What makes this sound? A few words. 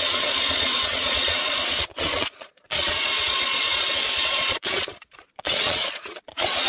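electric motor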